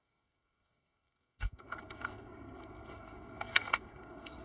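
Sharp clicks and small rattles from handling a Daisy Beretta BB pistol: one loud click about one and a half seconds in, a few lighter clicks after it, and a quick cluster of clicks near the end. A faint steady hum runs underneath from the first click on.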